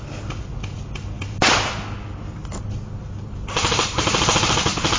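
Airsoft guns firing: faint scattered shots, one loud sharp crack about one and a half seconds in, then a burst of rapid automatic fire lasting about a second and a half near the end.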